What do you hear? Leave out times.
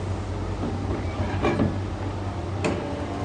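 Stud-welder dent puller firing pins onto a car door panel.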